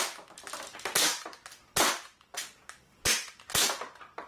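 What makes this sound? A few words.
airsoft pistol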